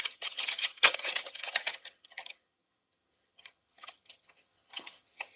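Clear plastic wrapper crinkling and tearing as it is picked off a wax melt, in a dense run of crackles for about the first two seconds, then a few faint scattered crackles.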